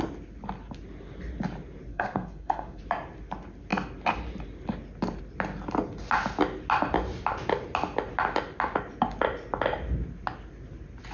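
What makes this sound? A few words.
utensil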